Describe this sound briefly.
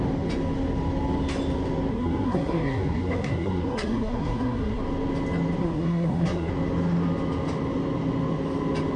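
Istanbul T1 tram heard from inside the car while running: steady rolling noise under a constant motor whine, with scattered short clicks.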